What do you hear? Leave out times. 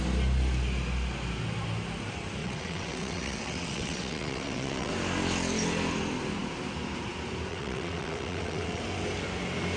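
Motor vehicle engines in street traffic.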